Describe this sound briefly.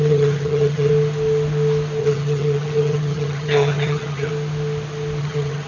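A large meditation bowl bell ringing out and slowly fading after being struck.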